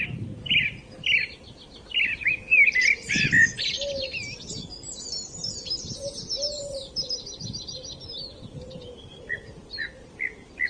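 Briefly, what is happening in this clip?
Birds singing.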